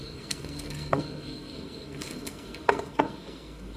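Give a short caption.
A wooden block pressed and knocked against the rim of a thin aluminium can, giving irregular sharp metallic clicks and taps.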